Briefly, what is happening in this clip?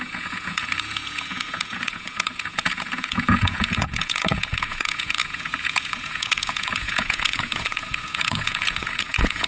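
Heavy rain striking a motorcycle-mounted camera's case in irregular sharp taps, over a low rumble of wind and the wash of tyres on a soaked road.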